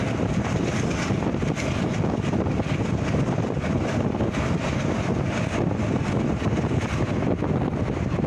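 Indian Railways passenger train running at speed, recorded with the phone held outside the coach: a steady rumble of the wheels on the track with heavy wind buffeting the microphone.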